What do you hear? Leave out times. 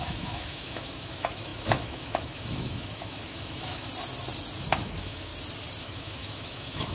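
Onion and spice masala sizzling in oil in a pan as a wooden spatula stirs it, with a few sharp knocks of the spatula against the pan. The spices, ginger-garlic paste and cumin paste are being fried down together.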